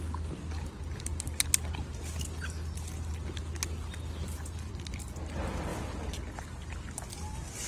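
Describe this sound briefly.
Thin plastic jelly cups crackling and clicking as a macaque handles and licks them, in scattered sharp clicks over a low steady hum.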